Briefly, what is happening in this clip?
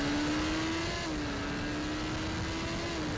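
Kawasaki Ninja ZX-14R's inline-four engine at full throttle during a hard acceleration run.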